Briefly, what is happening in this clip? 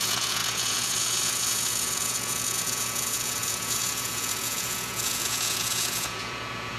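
Arc welding on a steel post.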